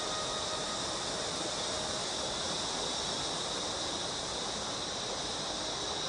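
Steady outdoor ambience: an even hiss with a constant high-pitched band running through it, and a few faint, brief tones.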